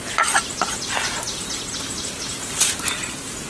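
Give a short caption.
Sharp knocks on wood.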